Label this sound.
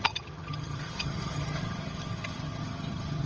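pipe wrench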